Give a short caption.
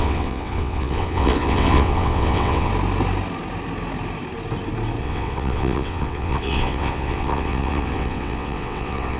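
JCB 3DX backhoe loader's diesel engine running under load, its revs rising and falling as the front loader bucket lifts and carries earth and stones.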